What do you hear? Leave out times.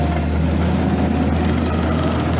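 Kubota SVL90-2 skid steer's 3.8 L four-cylinder turbo diesel running steadily.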